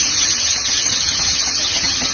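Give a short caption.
Compressed air hissing through the air hose and valve of a 1964 International Loadstar's air-ride suspension as the air bags are cycled.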